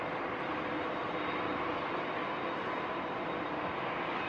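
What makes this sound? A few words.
diesel locomotive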